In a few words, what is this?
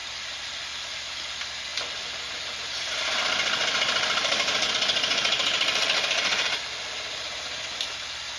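power tool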